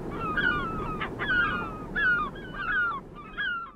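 Gulls calling: a quick run of short cries, each falling in pitch, about two or three a second, over a low steady rushing background. The sound stops abruptly near the end.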